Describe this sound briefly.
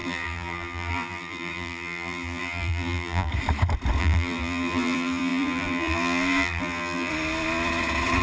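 Dirt bike engine running under way, heard from a camera on the bike with wind rushing over the microphone.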